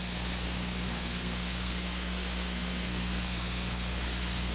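Steady hiss and static of a blank audio track, with a low steady hum underneath; nothing else was recorded.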